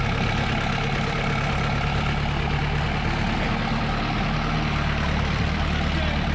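Off-road jeep's engine running loud and steady at an even pitch, with a rough hiss of noise over it.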